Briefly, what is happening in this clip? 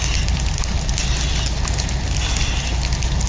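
A combine harvester on fire, crackling with many sharp pops over a steady low rumble.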